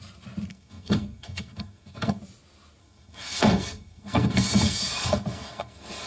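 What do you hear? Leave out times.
Storage boxes being pushed and shifted on a wooden shelf by a cat.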